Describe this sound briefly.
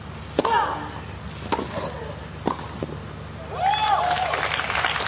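Tennis rally on a grass court.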